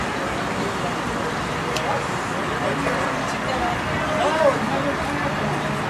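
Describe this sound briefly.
Outdoor crowd and traffic ambience: distant voices over a steady rumble of noise.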